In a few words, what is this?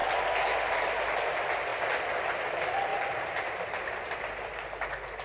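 applause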